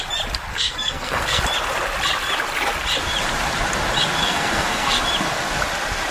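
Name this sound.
bird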